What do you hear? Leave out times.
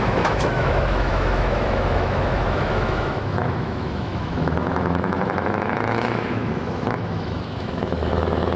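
Heavy lorries driving past one after another, their diesel engines pulling in deep tones that rise in pitch as they accelerate, with a truck horn sounding.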